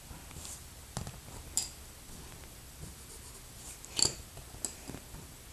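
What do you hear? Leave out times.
Wooden drawing pencils clicking against one another and the table as one is put down and another picked up: a scatter of short sharp clicks.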